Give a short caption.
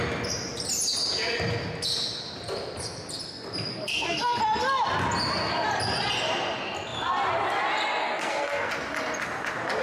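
A basketball bouncing and being dribbled on a hardwood gym floor during play, with players and spectators calling out and talking throughout, all echoing in a large gym hall.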